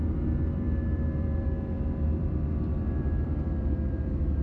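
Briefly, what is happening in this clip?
Jet airliner cabin noise during the climb: a steady, loud low rumble of the engines and rushing air, with several faint whining tones that drift slightly in pitch.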